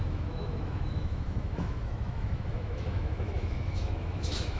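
Outdoor street ambience: a steady low rumble, with a short hiss about four and a half seconds in and a faint high tone sliding downward near the end.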